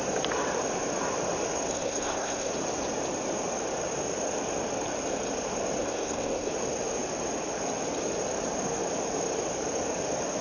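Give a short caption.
A steady, high-pitched chorus of insects singing in the meadow grass.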